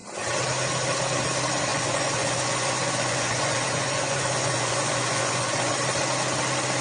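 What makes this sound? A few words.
motor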